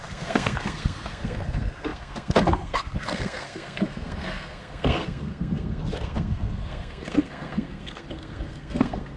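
Small waves slapping and splashing irregularly against the hull of a drifting jet ski, over a low rumble of wind on the microphone.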